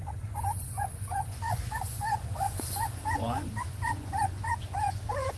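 Young puppy whimpering in a long run of short, high squeaks, several a second, with a few longer rising whines near the middle and near the end. A steady low hum runs underneath.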